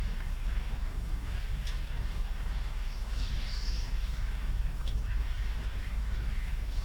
Mariánské Radčice, Tschechische Republik - under bridge, village ambience, water flow
listening to the village from below the bridge, light water flow (Sony PCM D50, Primo EM172)